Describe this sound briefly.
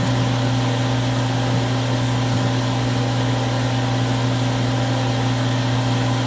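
Steady low hum.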